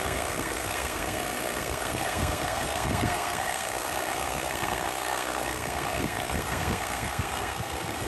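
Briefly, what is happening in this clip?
Rotors of a large multirotor agricultural spraying drone, a steady hum with a constant pitch.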